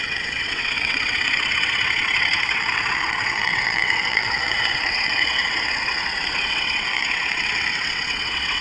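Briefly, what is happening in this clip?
Model diesel locomotive running along the track, heard from a camera riding on it: a steady whine from its motor and gears.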